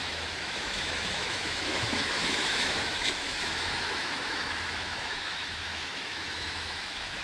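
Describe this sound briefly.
Low surf washing into a small rocky cove, swelling and easing as each wave surges in, with wind buffeting the microphone.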